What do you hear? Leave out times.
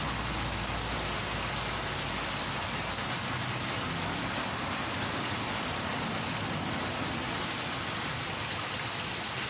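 Water from a koi pond's rock waterfalls splashing and trickling steadily into the pond.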